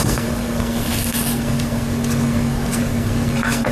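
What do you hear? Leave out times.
Hands working a paper bag and ribbon while gluing the ribbon on.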